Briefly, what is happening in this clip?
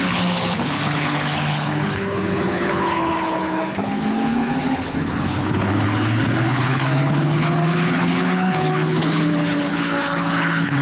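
Aston Martin Vantage GT3's twin-turbo V8 race engine at speed, its pitch climbing as it pulls through the gears, dropping at each upshift, and falling away as it slows.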